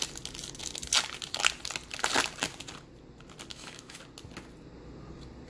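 A foil trading-card pack wrapper being torn open and crinkled by hand, a dense crackling for about the first three seconds, then only faint handling sounds.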